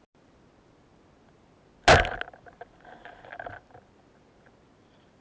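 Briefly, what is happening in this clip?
Underwater noise of a spearfishing dive picked up by a speargun-mounted camera.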